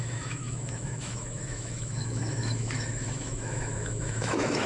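Steady insect chorus with a constant high, thin tone, over a low steady hum. A short louder burst comes about four and a half seconds in.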